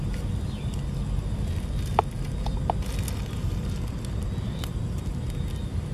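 Eggs dropped into a plastic bag of water: one sharp plop about two seconds in, then two smaller ones just after, over a steady low rumble.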